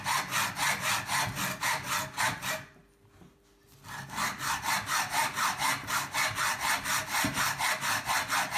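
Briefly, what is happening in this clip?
Hacksaw cutting through a bicycle seat post held in a vise, in quick steady back-and-forth strokes.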